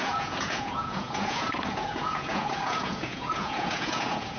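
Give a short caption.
Kittens scuffling on and around a woven plastic sack, making irregular clicks, scratches and crinkles. Short chirping calls repeat over and over in the background.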